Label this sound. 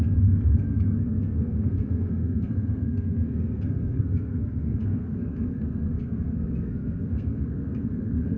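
freight train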